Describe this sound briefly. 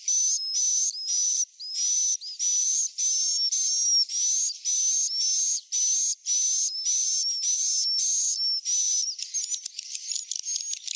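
Swiftlet calls.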